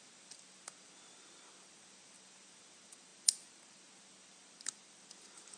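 Jack Hammer 50mm brass padlock being single-pin picked: a few faint, sharp single clicks of its pin tumblers setting under tension, the sharpest about three and a half seconds in.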